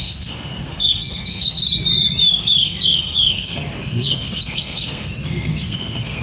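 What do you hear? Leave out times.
Male Blue-and-white Flycatcher singing.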